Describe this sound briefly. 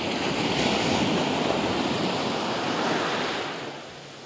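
Small surf waves breaking and washing up a sandy beach.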